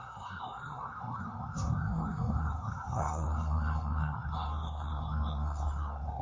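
A siren warbling quickly, several times a second, then switching to a slow rising-and-falling wail near the end. Under it, the low rumble of the crane truck's engine grows louder about one and a half seconds in as the crane holds the lifted steel stall.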